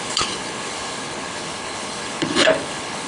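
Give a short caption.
Clicks and small metallic taps from an antique pocket watch's metal case being handled and its hinged covers opened.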